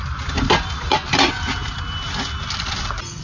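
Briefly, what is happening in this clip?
Utensils being handled in a metal-and-wood storage box: several sharp knocks and clinks.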